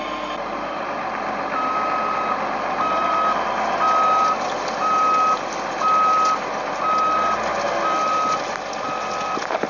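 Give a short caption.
Heavy machinery running.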